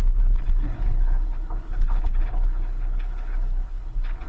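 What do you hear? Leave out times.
1999 Subaru Forester's flat-four engine and body working slowly over a rutted dirt track, heard through a roof-mounted camera as a steady low rumble.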